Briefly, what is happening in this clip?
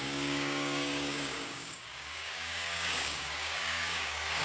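Handheld electric power tool running, its motor pitch rising and falling as it works.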